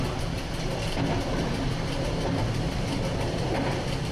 A ride in the driver's cabin of a Belgian AM62 electric railcar going from Mons to Nimy. Binaural recording with Zoom H2 and OKM earmics.
Mons, Belgium